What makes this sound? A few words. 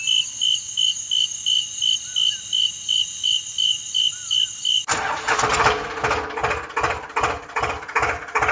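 tractor engine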